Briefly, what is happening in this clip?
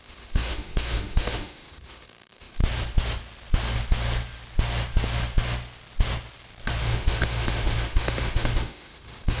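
Rapid crackling clicks and pops over a low hum, coming in bursts with a few short drop-outs: noise in the recording itself, not a sound from the scene.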